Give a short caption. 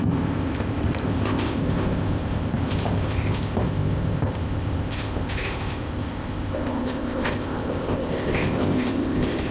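Scania double-decker bus heard from inside while driving: a steady hum from the engine and its cooling fan, with interior panels rattling and clicking.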